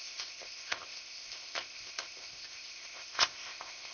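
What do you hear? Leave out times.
Steady high-pitched insect chorus.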